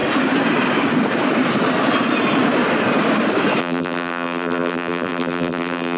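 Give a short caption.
Intermodal freight train cars rolling past at speed: a steady, loud rumble of steel wheels on rail, with wheels clacking over rail joints.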